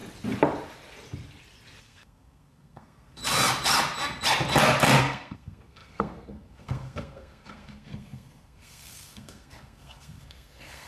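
DeWalt cordless drill/driver running in a burst of about two seconds, about three seconds in, driving a screw through a metal drawer slide into wood. Softer clicks and rubbing come before and after it.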